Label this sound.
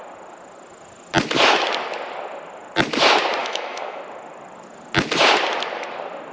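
revolver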